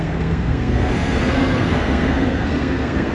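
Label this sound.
street ambience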